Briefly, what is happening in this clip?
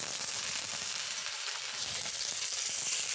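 Prosciutto-wrapped chicken cutlets frying in hot olive oil in a cast-iron skillet.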